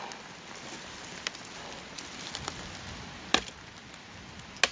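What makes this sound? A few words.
knife chopping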